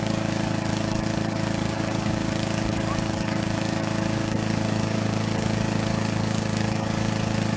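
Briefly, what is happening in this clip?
Small gasoline engine of a walk-behind lawn mower running steadily at one constant speed while the mower stands still.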